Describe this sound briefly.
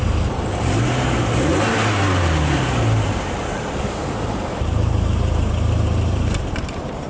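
A single sharp knock.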